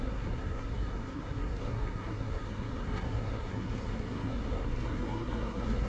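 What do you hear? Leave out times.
Motorcycle engine running steadily while the bike rides along a gravel road, a continuous low drone with the tyres on loose gravel.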